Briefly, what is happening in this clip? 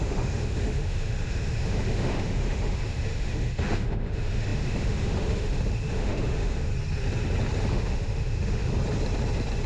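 Gravel bike descending a gravel trail: steady wind noise buffeting the microphone, over the constant crunch and rattle of 40 mm Maxxis tyres rolling on loose gravel.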